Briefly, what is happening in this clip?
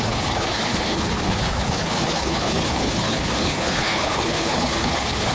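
Low-flying helicopter's rotor and turbine engine, a loud steady drone overhead.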